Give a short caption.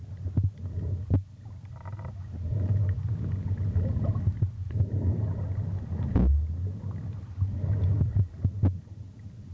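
Muffled underwater rumble from a camera filming below the surface, with water moving against it and irregular knocks and taps from handling.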